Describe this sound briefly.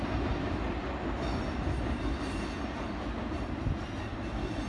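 Ringling Bros. circus train's flatcars rolling across a tall steel trestle bridge, a steady rumble of wheels on the bridge deck.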